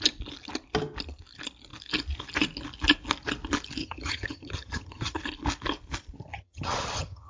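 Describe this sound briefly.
Close-miked chewing of dumplings and noodles: a steady run of wet clicks and smacks.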